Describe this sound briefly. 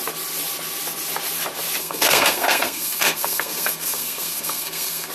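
Paper towel wet with denatured alcohol rubbed and scuffed across a sanded carbon-fibre panel in a solvent wipe-down.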